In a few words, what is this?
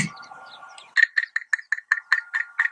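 hand percussion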